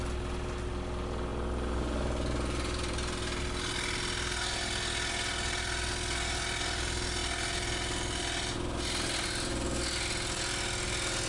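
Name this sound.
scroll saw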